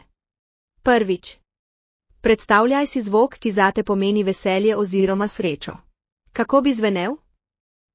Speech > Solo speech
5. VESELJE - Ustvarjalno izražanje
women, speech, questions, emotions, cards, happiness. The sounds were created using the WooTechy VoxDo app, where we converted the text with questions into an audio recording.
questions, happiness, women, emotions, cards, speech